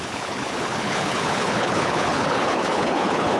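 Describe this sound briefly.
Ocean surf washing onto a sandy beach.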